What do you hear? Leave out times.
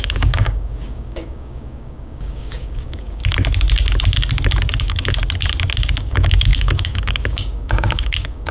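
Typing on a foam-stuffed, o-ring-mounted 60% mechanical keyboard in a zebrawood case, with Durock L linear switches (62 g), an aluminium plate and GMK keycaps: keystrokes with a deep, snappy clack.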